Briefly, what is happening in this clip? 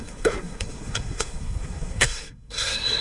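Cordless drill with a socket bit running in short bursts, driving bolts on a small engine as a carburetor is fitted, with clinks of metal parts and tools in between.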